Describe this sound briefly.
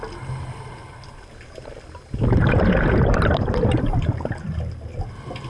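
Scuba regulator breathing underwater.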